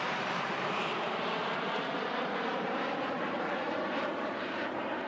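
A formation of Hawk Mk 132 jet trainers passing overhead: a loud, steady jet roar from their turbofan engines.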